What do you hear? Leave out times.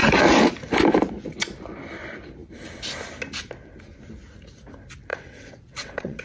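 A plastic spray bottle handled against hair, with rubbing and scraping.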